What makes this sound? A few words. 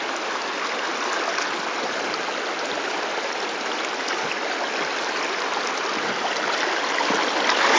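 river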